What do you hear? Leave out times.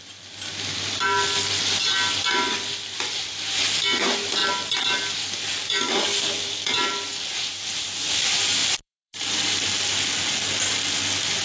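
A flat metal spatula scrapes and stirs sauce-coated vegetables in a steel pot while they sizzle over the heat.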